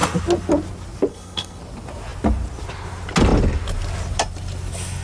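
A run of knocks and thumps as a man climbs into a truck cab and settles into the driver's seat. The loudest is a heavy thump about three and a half seconds in.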